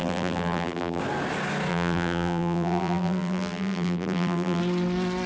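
Race car engine accelerating hard, its pitch climbing steadily, then a quick gear change just after four seconds in, after which the pitch climbs again.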